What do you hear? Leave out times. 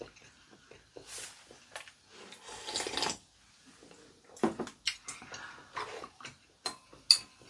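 Chopsticks and spoons clicking and scraping against ceramic bowls and plates during a meal, in irregular clinks, some sharper than others, with the small mouth sounds of eating between them.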